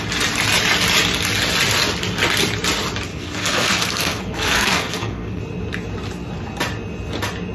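Rustling and scraping as buttercream icing is worked onto a cake layer, swelling to a sharp peak about four seconds in, followed by a few light clicks and taps.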